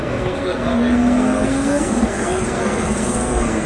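A vehicle engine running, its pitch rising slightly about a second in and holding higher before easing off near the end, over faint crowd chatter.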